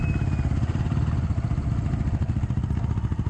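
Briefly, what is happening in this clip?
Dirt bike engine running while being ridden, heard from the rider's helmet camera.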